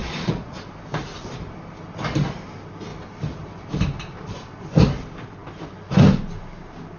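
Kitchen cabinet panelling at the foot of a built-in oven being handled, several short knocks and rubs with the loudest two knocks about four and a half and five and a half seconds in.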